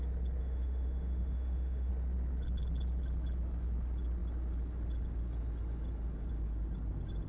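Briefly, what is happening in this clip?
Steady low rumble of a car's engine and road noise heard inside the cabin while driving.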